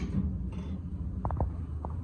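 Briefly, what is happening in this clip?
Steady low rumble under a series of sharp clicks and knocks from a United States SoftTouch traction service elevator: its buttons being pressed and its doors working.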